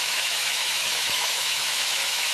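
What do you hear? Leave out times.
Mutton chop pieces sizzling in hot oil in an aluminium pressure cooker: a steady, even hiss.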